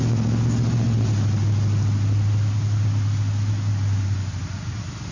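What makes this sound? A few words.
engine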